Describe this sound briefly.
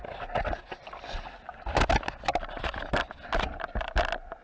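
Water sloshing and gurgling around an underwater camera, with many sharp clicks and knocks.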